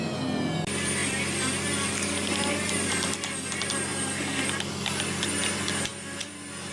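Light hammer taps, a scattered series, as small nails are driven into a thin piece of wood. Under them a steady low workshop hum with a faint high whine.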